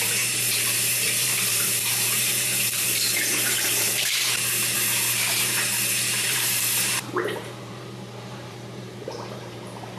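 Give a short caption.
Bathroom sink tap running steadily, with scattered small knocks and clicks of items handled at the basin.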